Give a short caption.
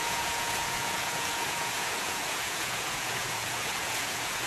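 Water pouring over a two-tier rock-boulder waterfall into a swimming pool.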